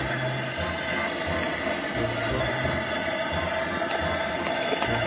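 Gas camp stove burner hissing steadily under a Dutch oven of stew at a rolling boil.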